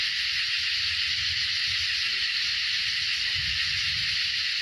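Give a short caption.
Steady, high-pitched chorus of night insects that runs on without a break, with a few soft low rumbles now and then.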